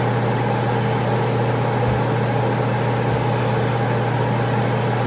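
Steady low hum with a faint hiss, unchanging throughout: background room noise.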